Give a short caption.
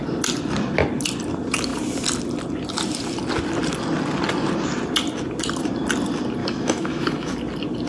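Close-miked chewing of crunchy tacos: a run of many short, sharp crunches and mouth clicks at irregular intervals.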